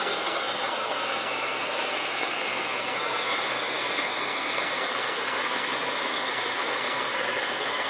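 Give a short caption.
1992 Mack RD600's EM6-300 six-cylinder diesel engine running steadily.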